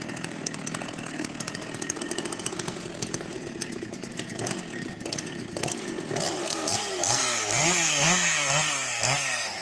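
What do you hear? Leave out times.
Stihl MS 066 two-stroke chainsaw (91 cc) running at full throttle in a cut.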